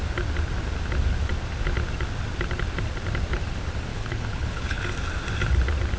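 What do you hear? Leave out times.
SeaArk aluminum fishing boat moving slowly under motor: a steady motor hum with water pattering and slapping against the hull, and a low wind rumble.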